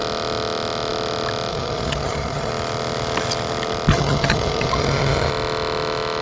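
A steady electric hum made of several constant tones, with a sharp knock about four seconds in and a lighter one just after.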